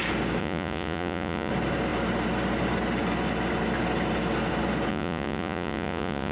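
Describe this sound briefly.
An engine runs steadily throughout, with a few sharp metallic clicks scattered over it.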